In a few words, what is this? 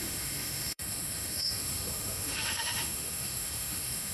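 goat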